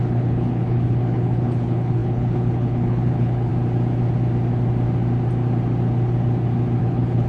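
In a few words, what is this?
hum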